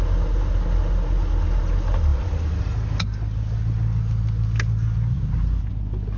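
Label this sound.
outboard motor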